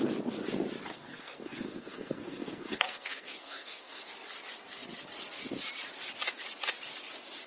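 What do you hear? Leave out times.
Wheel brush scrubbing a wet, soapy alloy wheel: fast, scratchy back-and-forth bristle strokes.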